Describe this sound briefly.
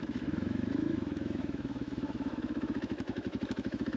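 KTM 500 XCF-W dirt bike's single-cylinder four-stroke engine running under way on a trail, its pitch rising and falling with the throttle, with some clatter from the bike.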